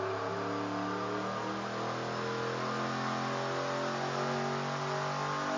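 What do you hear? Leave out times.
Turbocharged 408-cubic-inch LS V8 on an engine dyno making a full-throttle pull, revving steadily up through the rpm range with a thin high turbo whine over the exhaust note. It is running with no intercooler.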